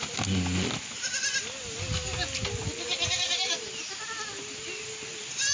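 Several goats bleating in short, quavering calls, one after another, with the loudest bleat right at the end.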